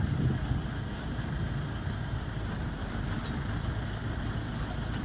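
Safari jeep's engine running, a steady low rumble heard from inside the vehicle.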